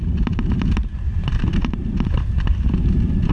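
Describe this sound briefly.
Wind buffeting on a bicycle-mounted action camera's microphone while riding: a steady low rumble, broken by frequent sharp clicks and knocks from the bike on the road.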